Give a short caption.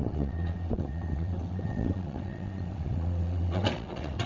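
Komatsu PC210 hydraulic excavator's diesel engine running steadily under load while it digs, with repeated scrapes and clanks of the steel bucket in the earth.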